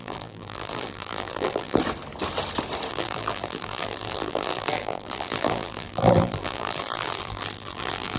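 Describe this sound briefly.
Bubble wrap and plastic packaging crinkling and tearing as a parcel is cut open with scissors and unwrapped, in irregular crackly bursts.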